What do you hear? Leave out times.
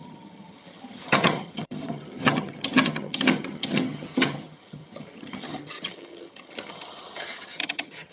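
Nobo Horizon 250C overhead projector's cooling fan running with a steady hum.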